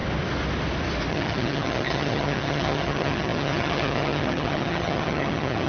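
CSX freight train passing close by: a diesel locomotive goes by, then autorack cars roll past on an elevated track with a steady, loud rumble of wheels on rail.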